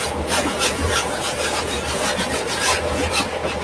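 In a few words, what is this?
sponge on canvas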